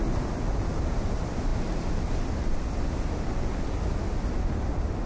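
Steady loud rushing noise with no pitch, its low rumble rising and falling unevenly.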